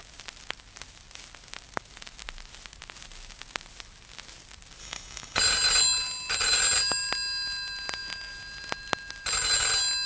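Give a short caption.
Clicks and crackle of a worn vinyl record in a quiet groove.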